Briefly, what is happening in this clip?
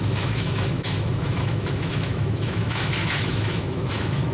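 Plastic packaging of raw chicken breasts crinkling and tearing as it is cut open.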